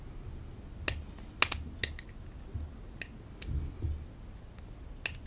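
Scattered sharp clicks, about six at irregular spacing, as a steel gut wrench is worked against the circlip on the back of a brass padlock plug to push it off. Soft handling bumps come in between.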